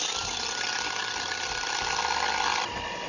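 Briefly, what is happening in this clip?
Electric hand mixer running, its beaters whipping egg whites in a stainless steel bowl to a foam for meringue.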